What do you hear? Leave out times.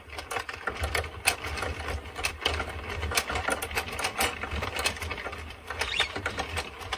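Addi Express Kingsize circular knitting machine being turned slowly by hand during cast-on, its plastic needles and ring clicking in a quick, uneven patter as yarn is woven onto them.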